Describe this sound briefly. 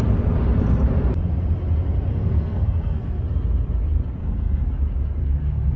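Steady low road rumble of a truck cruising at highway speed, heard from inside the cab: tyre and engine noise.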